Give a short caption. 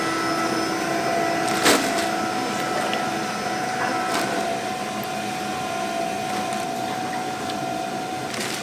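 Food-factory ambience: a steady machine hum made of several held tones, broken by bursts of clatter and handling noise from kimchi being packed into plastic-lined tubs.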